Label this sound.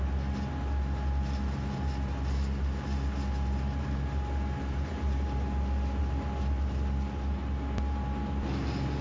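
boat engine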